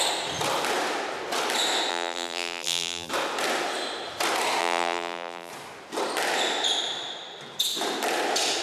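Squash rally: the ball cracks off rackets and the walls every second or two, each hit ringing on in the echoing court. Short high squeaks come from shoes on the wooden floor.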